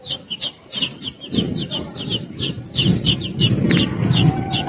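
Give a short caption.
Thrush nestlings begging from the nest, a fast, continuous run of short high cheeps.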